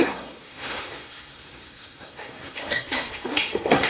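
Metal cookware and utensils being handled, with short clanks and clinks. The loudest comes at the very start, and a cluster of ringing clinks follows near the end.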